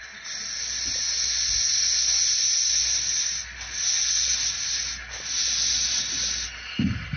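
Steady high steam hiss from an N scale Union Pacific steam locomotive model, dropping out briefly twice and stopping near the end, followed by a short low thump.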